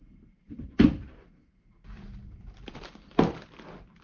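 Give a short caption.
Cardboard kit box being opened and handled: a light knock.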